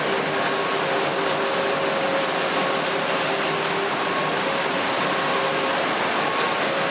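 UV coating line for MDF panels running: a steady machine whir and rush of air from its conveyor drive motors and extraction blower, with a few faint steady tones in it.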